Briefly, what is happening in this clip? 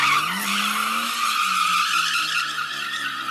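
BMW E36 drifting: tyres squealing steadily as the car slides, over the engine revving up and down again and again.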